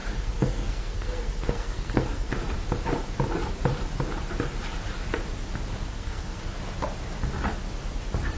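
Silicone spatula scraping and tapping against a plastic bowl as stiff meringue is scraped out onto chocolate batter: faint, irregular soft clicks and scrapes.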